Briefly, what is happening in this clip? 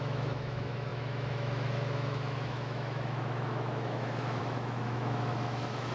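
Portacool portable evaporative cooler's fan running.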